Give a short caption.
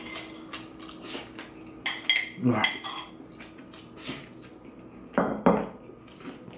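Close-up eating sounds: chewing and lip-smacking on chicken, with many small clicks and clinks, and a few brief murmurs.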